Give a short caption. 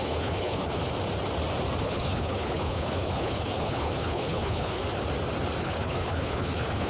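Water rushing steadily over a low concrete river weir, a loud, even sound of falling and churning water that does not change.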